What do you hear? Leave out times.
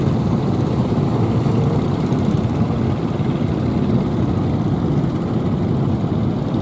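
Steady rushing roar of strong onshore wind and breaking surf, unbroken and even in level throughout.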